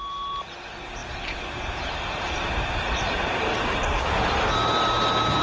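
Two-tone sequential paging signal from the county dispatch, activating the outdoor warning siren: a higher steady tone held about a second near the end, then straight into a lower held tone. Before that, a steady tone cuts off under half a second in, and outdoor background noise slowly grows louder.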